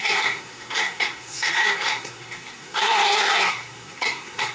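A Siamese cat making short, bark-like calls in a series at a crow, with one longer drawn-out call about two and a half seconds in.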